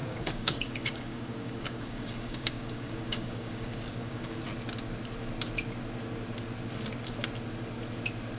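Scattered light clicks and taps of aquarium filter parts and fittings being handled, over a steady low hum.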